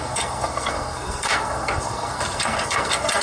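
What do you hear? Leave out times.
Irregular metallic clicking and clattering, in quick runs at times, from the mounting hardware being tightened to hold the motorcycle wheel chock down on the aluminium trailer floor.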